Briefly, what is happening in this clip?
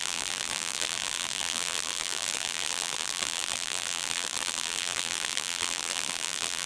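Steady patter of falling water, an even bright hiss like rain on foliage, with no pauses or changes.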